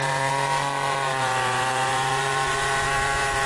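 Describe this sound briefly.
Stihl 070 two-stroke chainsaw at full throttle under load, ripping a log lengthwise along the grain; its note stays steady with small dips.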